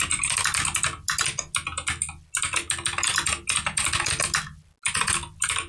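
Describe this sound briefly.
Computer keyboard typing: fast runs of keystrokes broken by short pauses.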